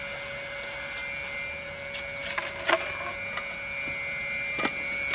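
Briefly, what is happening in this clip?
Several knocks and a clatter.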